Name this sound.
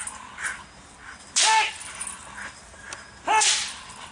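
dog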